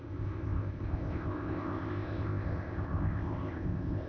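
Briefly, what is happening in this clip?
Steady low engine drone of a motor vehicle that is not in view.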